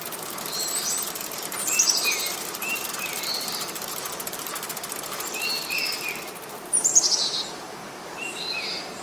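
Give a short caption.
Small birds chirping, many short repeated chirps over a faint steady hiss.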